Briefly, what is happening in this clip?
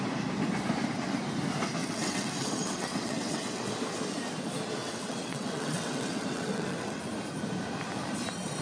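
Florida East Coast Railway intermodal freight cars rolling steadily past at close range: a continuous rumble and clatter of wheels on rail, with a few brief high wheel squeals.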